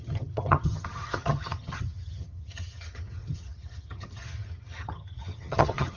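Sheets of patterned scrapbook paper being handled and turned over, with soft rustling and sliding of paper on a tabletop. The rustles come and go, a little louder about half a second in and again near the end.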